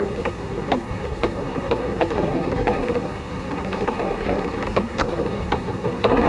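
Even ticking, about two ticks a second, like a clock, with a short creaking, groaning sound near the end.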